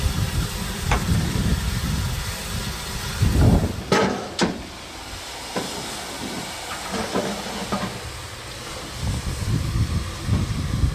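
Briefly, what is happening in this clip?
Stationary steam locomotive, the 1909 A 428, hissing steadily with a low rumble underneath. A few metallic clinks and knocks break through.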